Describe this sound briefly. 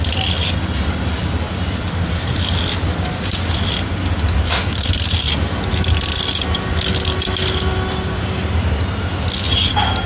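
Small metal blade scraping a wet slate pencil in short, uneven strokes, with shavings dropping onto a steel plate.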